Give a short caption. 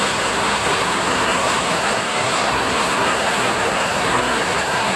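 Heavy rain and hail falling steadily in a hailstorm downpour, a dense unbroken hiss.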